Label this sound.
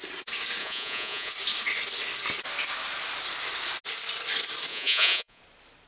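shower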